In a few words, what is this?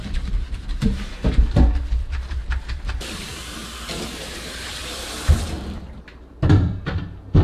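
kitchen tap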